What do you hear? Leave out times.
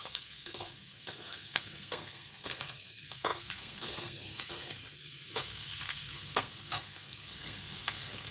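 Prawns, onions and chillies sizzling in a hot metal wok while a metal spatula stirs them, scraping and clacking against the pan.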